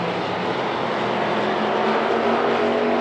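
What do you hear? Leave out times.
Hobby stock race cars running at speed around the oval, their engines held at a steady pitch.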